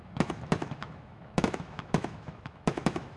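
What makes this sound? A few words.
fireworks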